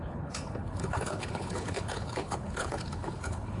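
Small irregular clicks and knocks from a removed drain bolt being handled, a quick run of them starting about a second in and stopping just before the end.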